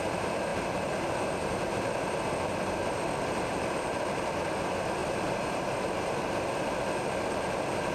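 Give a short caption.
de Havilland Canada DHC-3 Turbo Otter's turboprop engine and propeller, heard from inside the cockpit, running steadily in flight: a constant drone with a thin, steady high whine above it.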